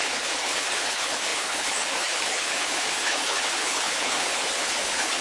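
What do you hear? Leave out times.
Steady rain: an even hiss of many falling drops.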